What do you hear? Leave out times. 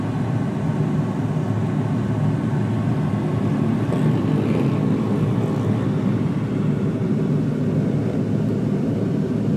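Steady low engine hum at a constant speed, with no revving or pauses.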